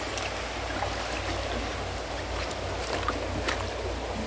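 A shallow river running over stones, a steady rush of water, with a few faint clicks near the start and about three seconds in.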